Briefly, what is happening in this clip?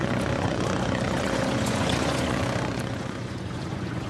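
Steady engine drone with a constant low pitch.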